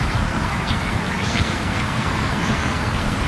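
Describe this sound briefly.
Open-air ambience: wind rumbling on the microphone, with faint, scattered bird chirps.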